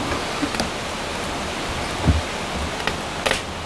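A few light clicks and knocks of things being handled over a steady background hiss, the sharpest a quick double click about three and a half seconds in.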